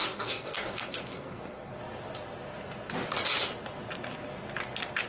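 Terminal insulators clicking and scraping against the studs and terminal board of a Carrier 06E compressor as they are fitted by hand: a few sharp clicks near the start, a brief scrape about three seconds in, and a quick run of clicks near the end.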